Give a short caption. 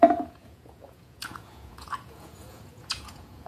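Close-up eating sounds: a person chewing and biting, with cutlery clinking against a dish.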